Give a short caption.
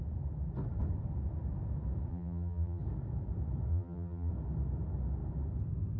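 Jet airliner cabin noise just after lift-off: a steady low rumble of the engines and rushing air heard inside the cabin.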